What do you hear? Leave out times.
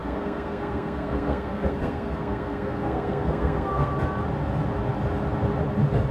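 Running noise inside a JR East 215 series double-decker electric train: a steady rumble and hum, with occasional clicks of the wheels over rail joints.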